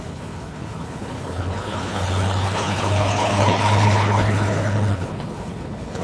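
A motor vehicle passing on a street. Its low engine drone and tyre hiss swell to a peak about four seconds in, then drop away. A brief click comes near the end.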